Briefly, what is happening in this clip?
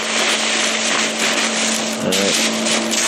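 Foam packing peanuts rustling and shifting as a hand digs through a box full of them. The rustle is continuous.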